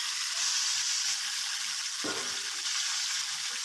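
Marinated chicken sizzling in hot oil in a wok: a steady frying hiss.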